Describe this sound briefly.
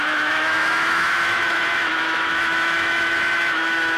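Race motorcycle engine under power, heard from a camera mounted on the bike, with heavy wind rush over the microphone.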